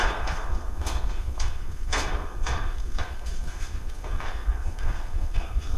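Footsteps on a galvanised steel grating walkway, each step a sharp metallic clank, roughly one a second, the loudest near the start and about one and a half seconds in. A steady low rumble runs underneath.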